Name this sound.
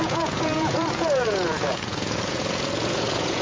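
lawn mower engine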